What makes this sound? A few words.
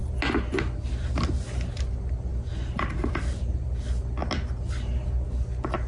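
packaging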